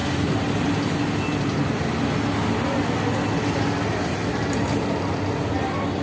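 Steady street din dominated by vehicle traffic, with a constant low hum running under it.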